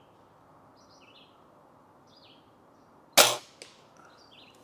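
Daisy Powerline 1101S air gun firing a single sharp shot about three and a half seconds in, followed by a quieter click about half a second later. Birds chirp in the background.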